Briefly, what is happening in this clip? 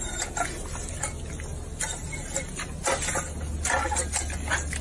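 Irregular clicks and splashes: a German shepherd working the paw pedal of a step-on dog water fountain and snapping at the spurts of water.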